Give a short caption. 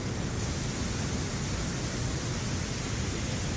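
A large mountain waterfall pouring heavily into its pool at close range: a loud, steady rushing of falling water.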